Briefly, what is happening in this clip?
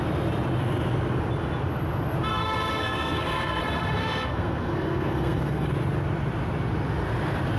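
Dense road traffic, mostly motor scooters and motorbikes with some cars, passing by steadily.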